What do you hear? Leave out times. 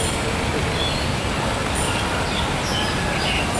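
Outdoor ambience.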